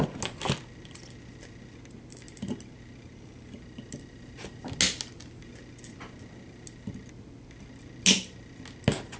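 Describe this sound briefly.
Scattered sharp clicks and light taps of hands handling the small plastic parts and zip ties of a multirotor's camera mount.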